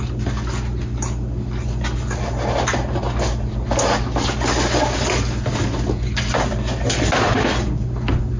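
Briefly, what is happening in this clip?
A person chewing and biting food.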